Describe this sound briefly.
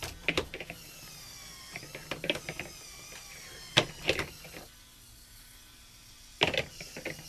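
Electric toy motors and plastic gearing of a motorized LEGO AT-AT and a 1974 LEGO 725 12-volt train whirring and rattling.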